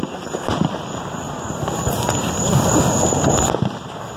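Fireworks going off: several sharp bangs at uneven intervals, the loudest just before the end.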